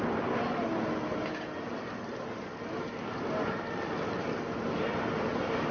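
Steady hiss of oil sizzling on a hot round roti griddle, with a metal spatula scraping across its surface near the start and a short click a little under one and a half seconds in.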